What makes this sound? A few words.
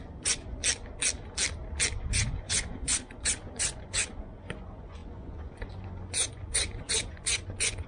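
ratchet wrench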